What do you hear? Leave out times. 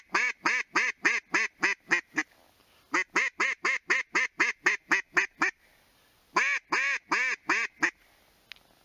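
A hand-blown duck call.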